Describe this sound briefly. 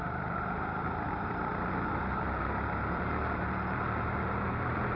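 Go-kart engine running hard on board the kart, its pitch rising and falling with the throttle.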